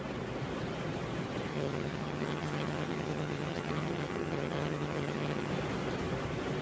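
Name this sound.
rain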